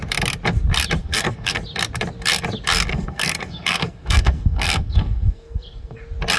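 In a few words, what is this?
ratchet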